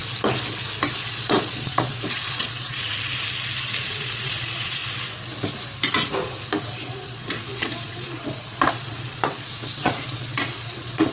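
Pre-boiled beef pieces sizzling as they fry in hot oil for a qorma, while a steel spoon stirs them. The spoon knocks and scrapes against the pan a dozen or so times, most often in the second half.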